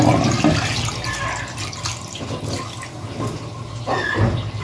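Water poured from a plastic bowl into a pressure cooker of meat, onions and spices, splashing onto the food, loudest at the start and then tapering off.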